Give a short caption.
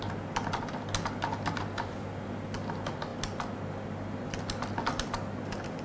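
Typing on a laptop keyboard.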